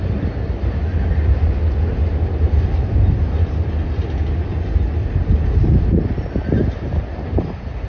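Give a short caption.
Union Pacific local freight train, a diesel locomotive hauling boxcars, rolling by: a continuous low rumble of engine and steel wheels on rail that swells and eases, with occasional wheel squeal.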